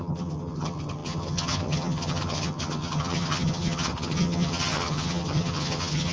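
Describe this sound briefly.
Steady rain falling during a thunderstorm, with many close drops ticking on a nearby surface.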